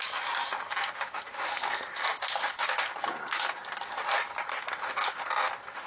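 Clear plastic blister tray crackling and clicking as a tightly held toy action figure is pried out of it. The clicks are irregular and sharp, with no steady rhythm.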